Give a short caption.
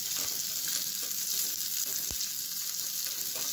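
Sliced onion and cashew pieces sizzling steadily as they fry in oil in a small kadhai, stirred with a metal spoon that knocks lightly against the pan a few times.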